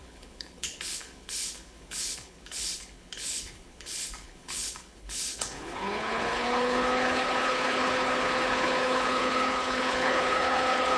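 A makeup setting spray bottle pumped about eight times in quick succession, each a short hiss of mist. About six seconds in, a small battery-powered handheld fan switches on: its whine rises as the blades spin up, then it runs steadily with a hum and a hiss of moving air.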